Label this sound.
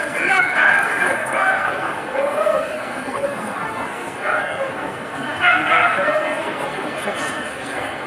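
dog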